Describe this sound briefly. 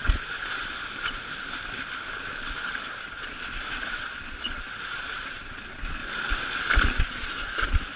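Water rushing and splashing along the side of a boat around a blue marlin held at the gunwale, with a steady wash of noise.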